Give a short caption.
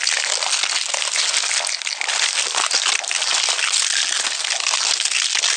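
Ants swarming and chewing, close-miked: a dense, unbroken fine crackling and crinkling, high and dry, at an even level throughout.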